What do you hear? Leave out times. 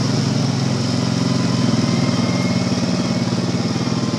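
ATV engines running steadily at trail-riding speed, a low, even engine hum with a fainter, higher engine note wavering above it.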